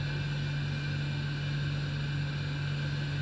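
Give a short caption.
A steady low machine hum with fainter steady higher tones above it, unchanging throughout; the tiger's eating is too quiet to stand out.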